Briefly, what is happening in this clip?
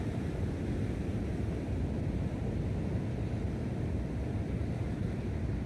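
Sea surf breaking and washing over the rocks of a breakwater, a steady rushing with wind rumbling on the microphone.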